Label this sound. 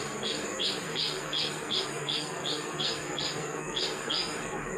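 bird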